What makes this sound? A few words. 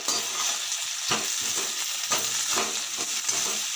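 frying vegetables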